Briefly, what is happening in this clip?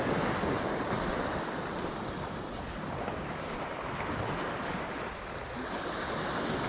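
Sea waves washing onto the beach in a steady wash of surf that swells and eases, with wind blowing on the microphone.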